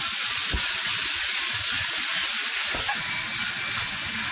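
Chopped onion, carrot and capsicum sizzling in oil in a pan as they are stirred, a steady hiss, with one sharp knock of a wooden spatula against the pan just after the start and a couple of fainter knocks later.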